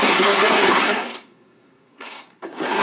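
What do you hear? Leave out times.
Brother overlocker (serger) stitching a knit side seam and underarm sleeve seam in one continuous line. It runs at a steady speed in four stretches with short stops between them.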